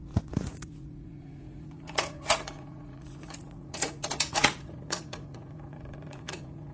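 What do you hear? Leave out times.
Vintage record changer starting a 45 rpm single.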